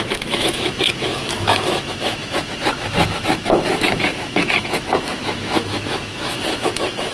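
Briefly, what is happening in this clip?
Bar of soap rubbed up and down a wooden window sash channel, scraping in short irregular strokes, to lubricate a sash that had swollen shut.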